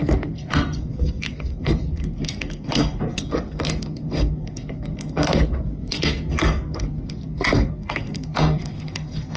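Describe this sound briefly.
Hands kneading, stretching and pressing slime, making irregular sticky pops, clicks and crackles.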